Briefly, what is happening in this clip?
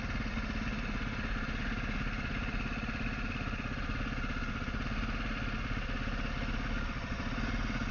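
Dirt bike engine running at low speed, heard from on the bike as it rides along a sandy track.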